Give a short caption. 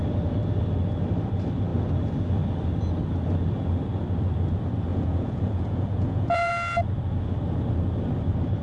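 Police patrol car accelerating hard up to highway speed, heard from the cabin.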